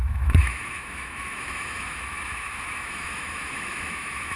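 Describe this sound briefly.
Wind rushing over a paraglider pilot's camera microphone during launch and flight.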